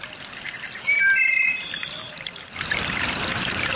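A few short, high, steady peeps about a second in, then, from near three seconds, the steady trickle of running water.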